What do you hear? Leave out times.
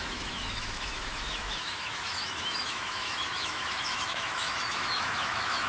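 A flock of small finches twittering.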